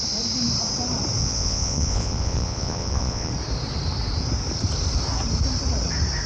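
Insect chorus making a continuous, steady high-pitched chirring.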